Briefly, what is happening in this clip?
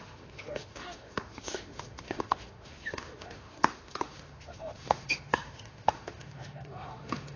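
Pickleball paddles hitting a plastic pickleball during rallies: many sharp pops at irregular intervals.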